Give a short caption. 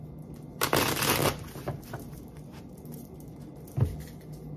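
A deck of tarot cards being shuffled by hand.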